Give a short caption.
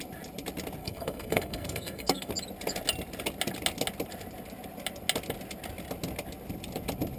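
Steady, muffled wind and sea noise, with scattered clicks and knocks from a fishing rod and spinning reel being worked as a small fish is reeled in.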